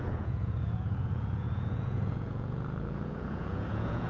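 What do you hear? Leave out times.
Yamaha XSR900's inline-three engine idling steadily.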